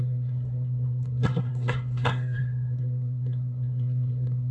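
Shredded red cabbage being packed down by hand into glass jars: soft squishing with three sharp taps against the glass about a second and a half to two and a half seconds in, over a steady low hum.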